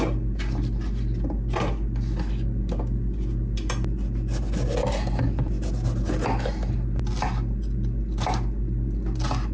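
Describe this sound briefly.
Kitchen knife chopping bell peppers on a wooden cutting board.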